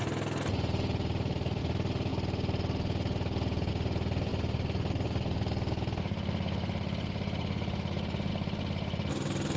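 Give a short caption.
Small boat's engine running steadily under way. Its tone shifts abruptly a few times.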